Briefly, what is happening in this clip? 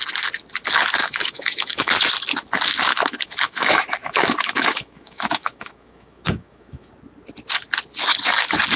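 Foil wrappers of baseball card packs crinkling and tearing as they are ripped open by hand, in three bouts with short pauses between.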